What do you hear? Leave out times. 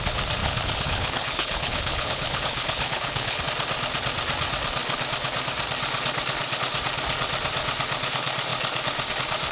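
3-inch scale Allchin traction engine running under steam, a loud steady hiss.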